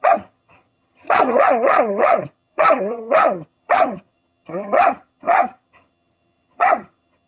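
A dog barking in short runs of one to four quick calls, each call rising and falling in pitch, with pauses between the runs: demand barking for food it is being refused.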